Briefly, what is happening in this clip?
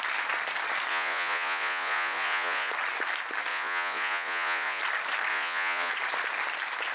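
Audience applause: many people clapping steadily.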